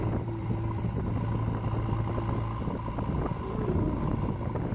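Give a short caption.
Diesel engines of a JCB backhoe loader and a farm tractor running steadily under load as the backhoe's bucket pushes a loaded tractor-trolley through soft mud.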